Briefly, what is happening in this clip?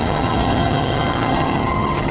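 Suzuki Satria 120 single-cylinder two-stroke engine running under way, heard under heavy wind rush on the rider's helmet microphone.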